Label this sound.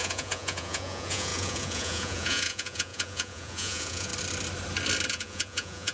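steering rack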